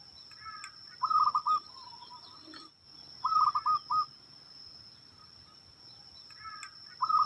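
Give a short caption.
Zebra dove cooing.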